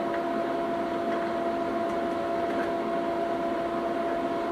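Steady machine hum with a constant whine in two pitches, an octave apart, and a few faint light clicks.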